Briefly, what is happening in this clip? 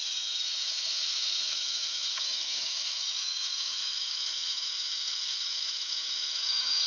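Handheld angle grinder with a cutting disc running and cutting into the edge of a wooden board.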